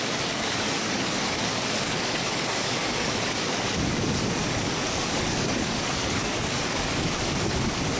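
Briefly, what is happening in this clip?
Heavy rain pouring steadily onto a paved road, with streams of water from roof drain spouts splashing onto the pavement. A low rumble swells up now and then.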